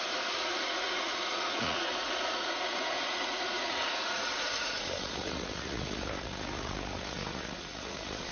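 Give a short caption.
Ultrasonic cleaner running with its tank open and brass gears in its wire basket: a steady buzzing hiss from the cleaning bath.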